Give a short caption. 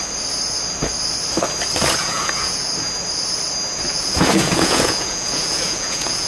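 Steady high-pitched chirring of insects.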